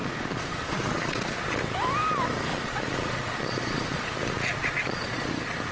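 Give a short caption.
Nursing mother cat purring steadily while being stroked.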